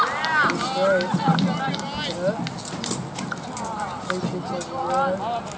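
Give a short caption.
Scattered shouts and calls from players and sideline spectators at an outdoor junior rugby league game, coming in short bursts rather than steady talk.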